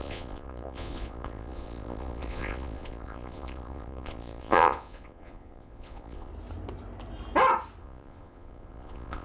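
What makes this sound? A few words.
dog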